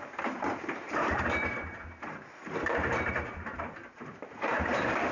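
1982 Yamaha Bravo BR250 snowmobile's single-cylinder two-stroke engine being pull-started, three tries about two seconds apart. The first two fire only briefly; the third catches, and the engine keeps running.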